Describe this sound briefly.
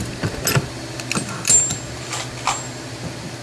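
Hornady Lock-N-Load AP progressive reloading press worked by hand: irregular metallic clicks and clanks as the handle cycles and the shell plate indexes, with brass .45 ACP cases and bullets clinking, some with a brief high ring, as they are set in and taken out. A steady low hum runs underneath.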